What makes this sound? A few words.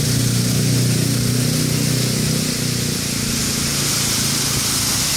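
ocean waves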